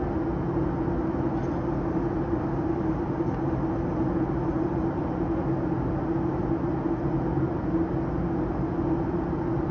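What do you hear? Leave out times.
Boeing 737 passenger cabin in flight: a steady drone of engine and airflow noise with a constant low hum.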